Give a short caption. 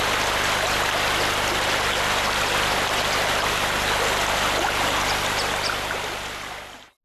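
A shallow river running over stones.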